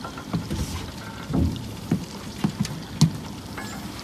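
A few soft knocks and bumps on a small fishing boat, spaced irregularly, over a quiet background.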